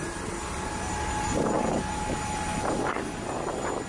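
Aircraft noise across an airfield ramp: a low steady rumble with a thin steady whine that stops about two seconds in. A short louder rush comes about one and a half seconds in, and a smaller one near three seconds.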